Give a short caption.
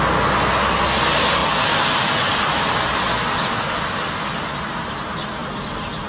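Road traffic passing.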